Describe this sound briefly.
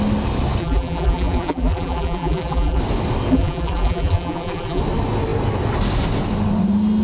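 Race car engine heard from inside the cabin, running hard at speed.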